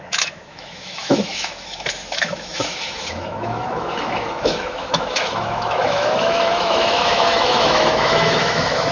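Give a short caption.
Car driving slowly over a snow-covered road, heard from inside.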